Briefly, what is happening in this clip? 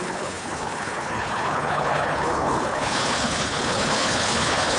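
Stargate S111 automatic rollover car wash gantry running over a car. Low motor tones come first.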